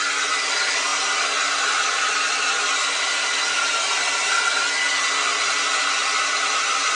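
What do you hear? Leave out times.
Handheld hair dryer blowing steadily as wet hair is dried over a round brush.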